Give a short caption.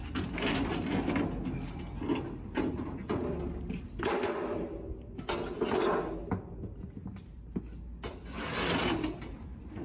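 Scrap metal being pulled from a river, clattering and knocking repeatedly, with several short rushes of noise in between.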